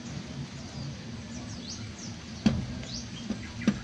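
A rooster's beak striking window glass about three times in the second half, sharp taps as it pecks at its own reflection. Small birds give short high chirps in the background.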